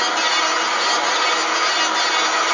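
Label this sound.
power planer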